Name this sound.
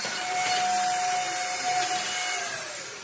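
electric motor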